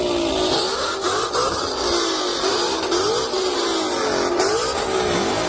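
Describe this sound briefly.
Ford Mustangs revving their engines in short, repeated blips, the engine pitch climbing and dropping again and again.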